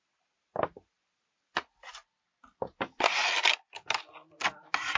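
Small hard objects being handled on a table: a series of separate knocks and clicks starting about half a second in, with a short clattering rattle a little past the middle that is the loudest part.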